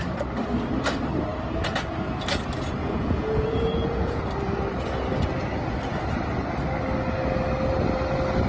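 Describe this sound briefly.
Mechanical paver-laying machine running as it carries and sets a layer of concrete pavers.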